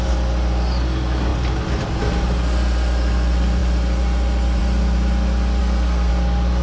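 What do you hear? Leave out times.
John Deere 120 excavator's diesel engine running steadily while digging, with a few faint knocks.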